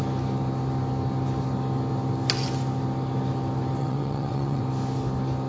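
Steady low electrical hum with no change in level, and a single faint click about two seconds in.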